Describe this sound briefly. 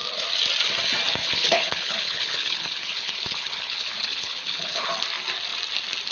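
Chicken curry sizzling in a steel kadai, with scattered metal scrapes and knocks of stirring.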